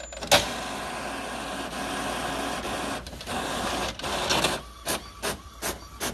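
Epson WorkForce Pro WF-3720 inkjet printer printing its network connection check report. A sharp click about half a second in is followed by a steady mechanical whir, then a run of regular strokes, about two to three a second, in the last three seconds.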